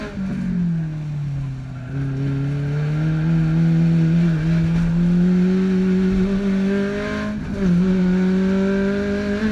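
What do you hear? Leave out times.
Tuned Alfa Romeo twin-cam four-cylinder engine heard from inside the car's cabin at full racing pace. Its pitch climbs steadily in each gear and drops sharply at each gear change.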